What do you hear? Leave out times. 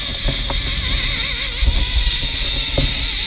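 Zipline trolley pulleys rolling along a steel cable.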